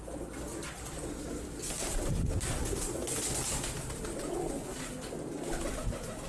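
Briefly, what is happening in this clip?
Domestic fancy pigeons cooing in a loft.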